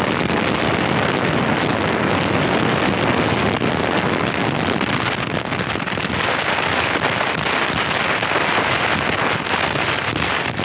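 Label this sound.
wind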